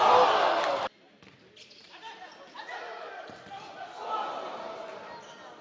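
Futsal match in an echoing sports hall: loud shouting for about the first second, cut off suddenly, then scattered players' calls and the thud of the ball on the court.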